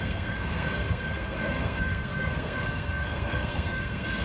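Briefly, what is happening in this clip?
Long freight train of covered hopper cars rolling steadily past, its wheels rumbling low on the rails. A thin, steady high tone sits over the rumble.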